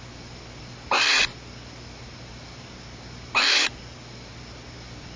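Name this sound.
barn owl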